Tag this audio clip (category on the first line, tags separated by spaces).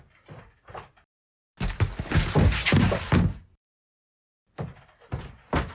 Sound effects > Human sounds and actions
collapse crash drop dropping fall falls floor flooring ground impact slide-whistle swoon thud tumble wooden